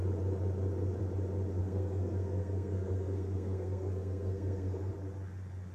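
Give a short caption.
Cabin sound of a Dornier 228's twin Garrett TPE331 turboprops on landing.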